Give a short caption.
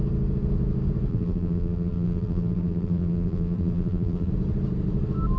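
2019 Aprilia Tuono V4 1100 Factory's V4 engine on its stock exhaust, running at a nearly constant engine speed under way, with a steady pitch and no shifts.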